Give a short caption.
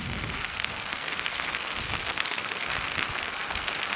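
Slabby pahoehoe lava front creeping forward, its crusted slabs scraping and grinding over the cooled older flow with a dense, continuous crackling.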